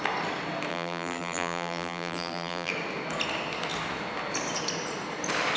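Indoor dodgeball play in a large reverberant sports hall: athletic shoes squeaking in short chirps on the wooden court, a sharp ball impact about two and a half seconds in, over a steady hall background.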